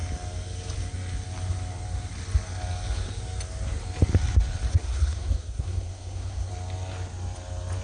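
Footsteps and handling knocks from a walker on a leafy forest path over a low rumble of handling on the microphone, with a cluster of sharp knocks about three and a half to five seconds in, the loudest about four and a half seconds in.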